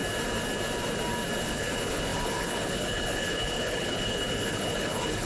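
Small RC-motor-driven fan running at a steady speed: an even rush of air with a steady high-pitched whine of several tones.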